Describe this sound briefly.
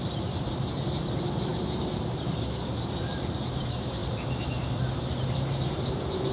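Swamp ambience.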